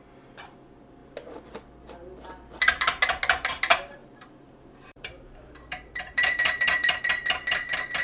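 Metal teaspoon stirring tea in a ceramic mug, clinking against its sides: a short burst of rapid clinks about two and a half seconds in, then fast, even clinking from past the middle on, with the mug ringing a steady tone.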